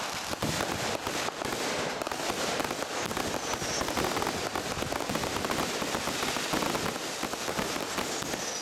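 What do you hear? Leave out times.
Aerial fireworks going off in a rapid barrage.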